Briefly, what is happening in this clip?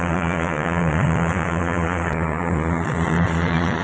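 Moving bus heard from inside its cabin: the engine's low drone and road noise, the drone rising and falling slightly with engine speed.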